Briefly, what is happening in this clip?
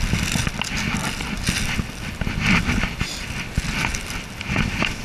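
Footsteps on grass and the rustle of clothing close to the microphone.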